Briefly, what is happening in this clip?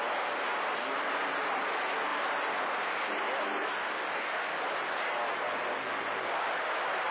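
CB radio receiving long-distance skip on channel 28: several far-off stations talking over one another, coming through the radio's speaker as garbled, unintelligible voices.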